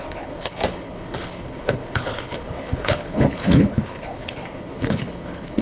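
Irregular clicks and light taps from handling an LCD panel with aluminium foil on its edge as it is pressed, turned over and set down.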